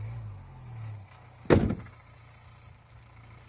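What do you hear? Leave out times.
Dacia Duster SUV crawling at low engine speed over a rough grassy track.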